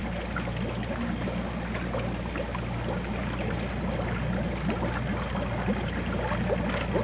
Ln., Sec., Xingnan Rd., Zhonghe Dist. - Walking in the market
Walking in the market, Suspension of business in the market, Sony ECM-MS907+Sony Hi-MD MZ-RH1
New Taipei City, Taiwan, 14 February 2012